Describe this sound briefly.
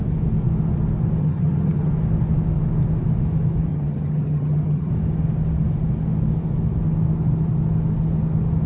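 Jet airliner's engines running at steady low power as it taxis, heard inside the passenger cabin: a constant hum with one steady low tone over a rumble.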